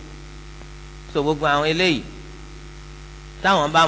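Steady low electrical mains hum in the microphone's sound system, heard plainly in the pauses, with a short spoken phrase breaking through about one and a half seconds in.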